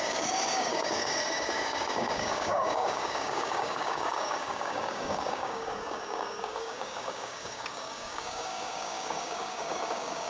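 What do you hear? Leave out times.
Four brushless electric motors and propellers of an RC C-130 Hercules foam model whining as it taxis.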